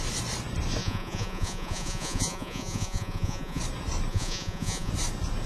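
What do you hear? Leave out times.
Felt-tip marker writing on paper: a run of short, irregular strokes over a steady background hum.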